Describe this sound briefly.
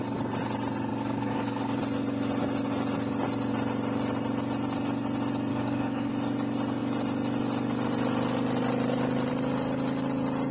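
Victory Kingpin V-twin motorcycle engine running at road speed, with wind and road noise.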